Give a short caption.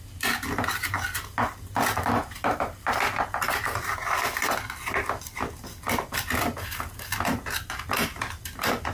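A knife and spatula scraping and clicking against a metal baking pan in irregular strokes as baked crescent-roll bars are cut and loosened.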